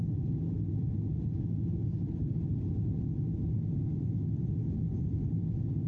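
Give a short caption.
Steady low rumble of a Boeing 777-200's engines and airflow heard inside the cabin during the climb after takeoff, with a faint steady hum above it.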